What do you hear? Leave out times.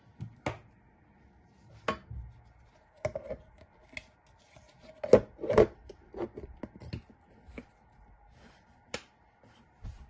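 Irregular knocks, clicks and scrapes against a stainless steel food processor bowl as a soft cooked mixture is spooned in and the lid is put on, over a faint steady hum.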